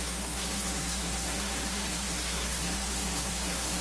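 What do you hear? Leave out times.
Steady mains hum from the sound system, a low buzz with several evenly spaced overtones, one of them pulsing, over a faint hiss, while the microphone is out of use during a microphone fault.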